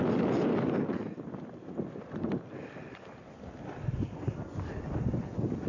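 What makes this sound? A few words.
wind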